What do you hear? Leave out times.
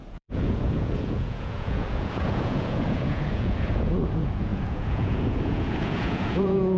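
Wind buffeting a microphone that has no windscreen, over the wash of ocean surf.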